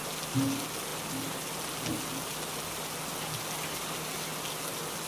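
Steady rain falling, an even hiss of drops with no let-up. A few faint, brief pitched sounds break in during the first two seconds.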